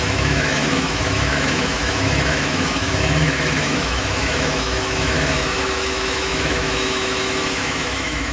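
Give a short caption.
Kenwood electric hand mixer beating cake batter in a plastic bowl.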